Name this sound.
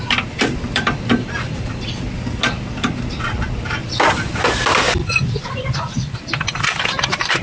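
ratchet wrench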